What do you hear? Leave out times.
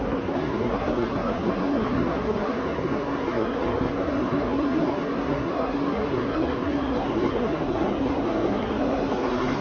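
A Tokaido Shinkansen train alongside the platform: a steady rumble and hum of wheels and equipment.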